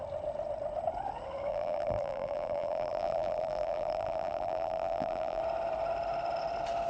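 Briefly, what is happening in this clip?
Radio-controlled model truck's motor running at speed.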